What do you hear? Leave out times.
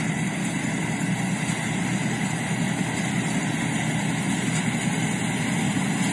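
Rice combine harvester running steadily with its engine and threshing machinery going, growing gradually louder as it comes closer.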